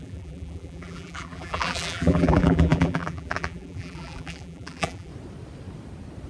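A page of a hardcover picture book being turned by hand: paper rustling and crackling for about two seconds, then a single short tap a little later.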